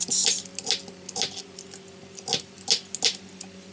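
Swivel vegetable peeler stripping the skin off a potato in quick strokes, heard as about seven short, sharp, irregularly spaced clicks and scrapes.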